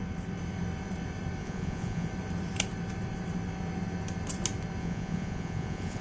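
Small hand pruning shears snipping through a green trumpet vine stem: a sharp click about three seconds in and two quick clicks about a second and a half later, over a steady low background hum.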